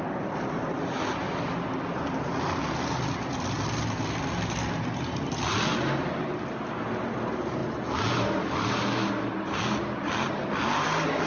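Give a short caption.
Monster truck engine revving hard in surges, its pitch rising and falling as the truck wheelies over crushed cars and bounces across the dirt.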